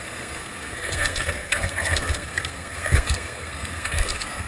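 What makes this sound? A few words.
skateboard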